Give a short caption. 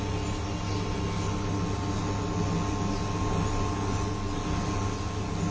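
Induction cooktop running steadily under a lidded pan of simmering curry: an even hum with fan noise and a faint steady whine above it, unchanging throughout.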